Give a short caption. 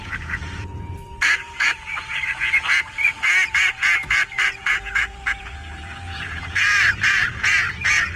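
Ducks quacking and geese honking in rapid runs of calls, with short breaks between the runs.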